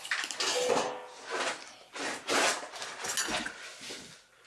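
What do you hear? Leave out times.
A cat meowing several times in short, wavering calls, mixed with brief knocks and rustles.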